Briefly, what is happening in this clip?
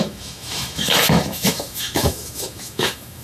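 Handling noises as a phone is set down on the floor and a small notebook is picked up and opened.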